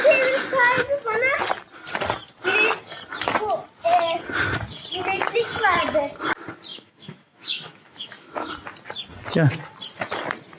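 Indistinct talking with birds chirping now and then.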